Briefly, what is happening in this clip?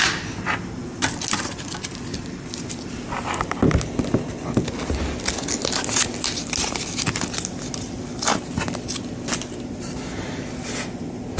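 Plastic sleeve crinkling in the hands while metal geocoins are handled.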